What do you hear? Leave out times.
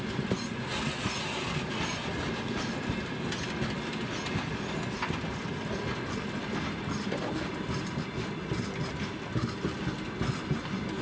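Freight train of open gondola wagons rolling past close by.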